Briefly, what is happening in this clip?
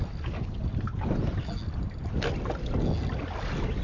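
Wind rushing over the microphone on an open boat at sea, with scattered small knocks and clicks.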